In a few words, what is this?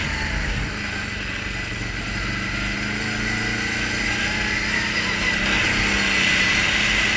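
ATV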